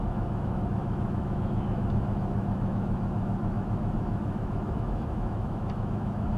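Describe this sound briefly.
Steady in-cabin road and engine noise of a car cruising at about 40 mph: a constant low drone with tyre hum that does not change in level.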